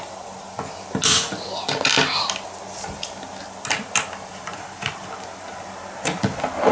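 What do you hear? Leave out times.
K'nex plastic rods and connectors clicking as they are snapped together and handled on a wooden tabletop.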